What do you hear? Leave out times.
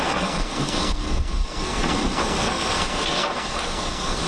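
Heavy demolition machinery running, with a dense, continuous metallic clatter and rattle as scrap metal is handled.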